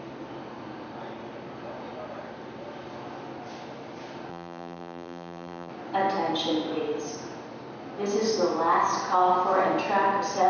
Midtown, Baltimore, MD, USA - Awaiting the Train
Recorded in Penn Station with a H4n Zoom.